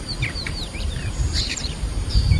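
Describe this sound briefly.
Small birds chirping: many short, quick high calls, irregular and overlapping, over a low rumble.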